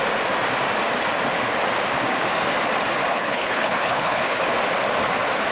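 Shallow stream flowing over a bed of cobbles and pebbles: a steady, even rush of water.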